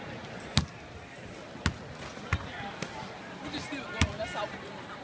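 A basketball bouncing on a hardwood court: four sharp thuds at uneven intervals, about one, two, two and a half and four seconds in, over a background of people's voices.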